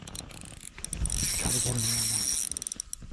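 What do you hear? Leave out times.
Spinning reel being cranked to retrieve a spoon, its gears and bail whirring with fine rapid clicking, in uneven spells that stop and start.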